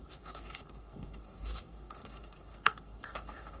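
Oracle cards being drawn from a deck and laid down on a cloth: soft rustles and slides, with one sharp card snap about three seconds in.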